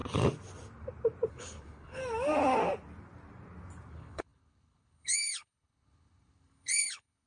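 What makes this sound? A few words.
deer fawn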